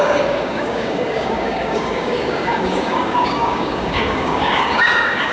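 Dogs barking over steady crowd chatter, with one sharp bark about a third of half a second in and a second short, higher and louder one near the end.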